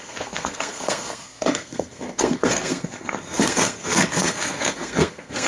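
A cardboard shipping box and its packing being handled and pulled open: irregular knocks, taps and rustles.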